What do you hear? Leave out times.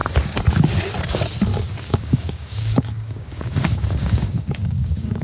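Rummaging through a box of packaged goods: plastic packaging crinkling and items knocking and clattering as they are moved, over a low rumble of handling noise.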